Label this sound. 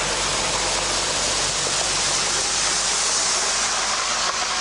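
tractor engine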